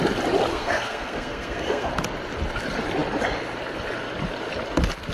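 Whitewater rushing and splashing around a kayak as it runs down a rock slide in a rapid, with a sharp knock about four and a half seconds in.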